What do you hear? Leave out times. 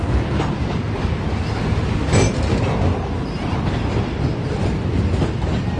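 A train rolling past with a steady low rumble.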